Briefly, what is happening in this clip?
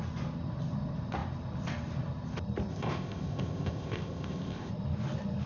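Kitchen knife chopping fat into cubes on a wooden cutting board.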